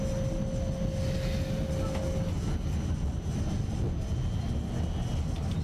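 A Vienna tram running along the street, heard from inside the passenger car: a steady low rumble. A steady high tone runs over it and stops about two and a half seconds in.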